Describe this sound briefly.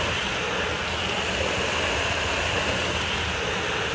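Steady hiss of water spraying from a hose onto an artificial grass mat and pattering on it.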